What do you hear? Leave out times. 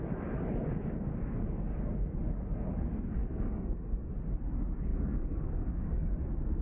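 Boeing 737-800's twin CFM56-7B turbofans at take-off thrust as the jet climbs away.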